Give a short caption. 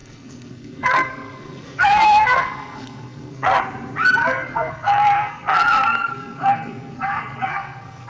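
A pack of beagles baying while running a hare.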